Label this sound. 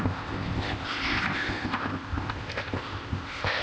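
ice skates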